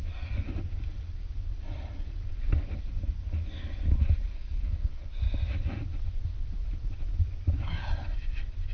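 A rock climber breathing hard through a strenuous climb, with a sharp breath every second or two close to a helmet-mounted camera's microphone, over a steady low rumble.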